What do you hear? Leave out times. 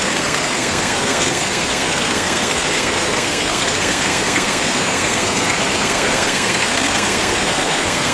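Heavy rain falling steadily on dense foliage, a dirt yard and roof tiles: an even, unbroken hiss of drops.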